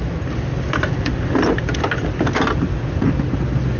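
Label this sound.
cordless ratchet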